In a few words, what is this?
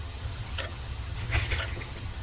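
clock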